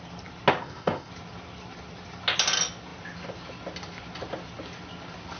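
Kitchen utensils knocking: two sharp knocks about half a second in, then a brief rattling clatter around two and a half seconds in, as a small plastic measuring spoon is put down on a tiled counter. Light scattered taps follow.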